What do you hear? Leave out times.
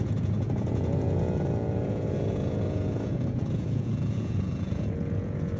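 A procession of classic two-stroke scooters, Vespas and Lambrettas, riding past with many engines running at once.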